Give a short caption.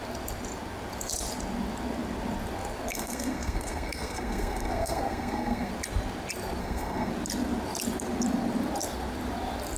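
Fingers squishing through rice and chicken curry on a plate as the food is mixed by hand, with scattered short, sharp clicks and wet smacks of eating over a steady low hum.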